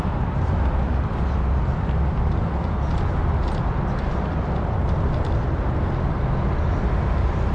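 Steady wind rumble on a GoPro Hero 9's built-in microphone while riding a bicycle, heaviest in the low end, with a few faint clicks.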